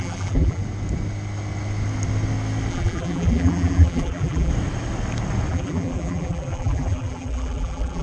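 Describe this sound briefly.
Honda CRF150L's single-cylinder four-stroke engine running under way, its note stepping up and down in pitch, with wind noise on the microphone.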